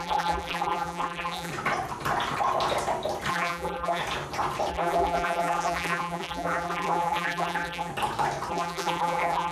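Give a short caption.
Water running from the tap into a bathtub: a steady splashing rush.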